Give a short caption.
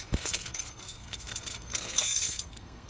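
A bunch of keys jangling, with scattered light clicks and knocks, while someone handles them climbing into a vehicle's driver seat.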